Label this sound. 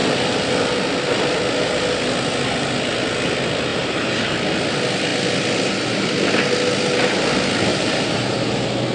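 excavator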